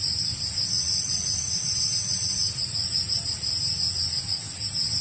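A steady, high-pitched chorus of insects chirping, cricket-like, in a fast even pulse, over a faint low rumble.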